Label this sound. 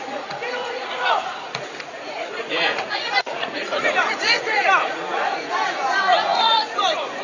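crowd chatter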